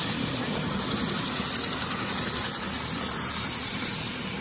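Mi-17 military transport helicopters running on the ground with rotors turning: a steady turbine and rotor noise with a fast, low chopping beat. A high turbine whine rises above it from about half a second in and fades near the end.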